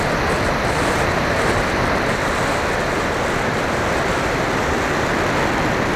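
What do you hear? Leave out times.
Steady rush of wind on the microphone of a camera carried aboard a small aircraft on a high-speed run.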